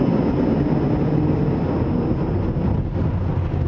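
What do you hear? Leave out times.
Tram heard from inside the car.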